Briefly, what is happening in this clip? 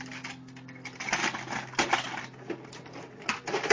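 Children's kick scooters clattering and rattling against each other and the metal rack as they are pulled out, with a string of sharp knocks and clicks.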